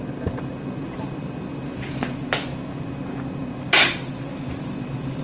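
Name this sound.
light switch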